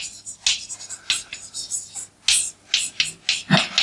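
Chalk writing on a blackboard: a quick, irregular run of sharp taps and short scrapes as letters are chalked up.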